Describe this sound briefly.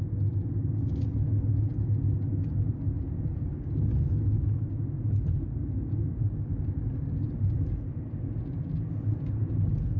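Steady low road and engine rumble of a car driving, heard from inside the cabin.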